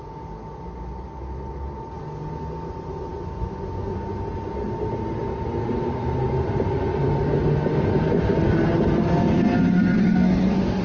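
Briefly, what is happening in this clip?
ČD class 460 electric multiple unit pulling away from the halt and passing close by, growing steadily louder. Its motor hum rises slowly in pitch as it gathers speed over a steady higher whine.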